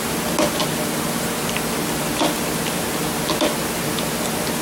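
Screwdriver working the tang screw that holds the buttstock of a Marlin 336 lever-action rifle, giving three sharp metal clicks a second or two apart with a few fainter ticks between.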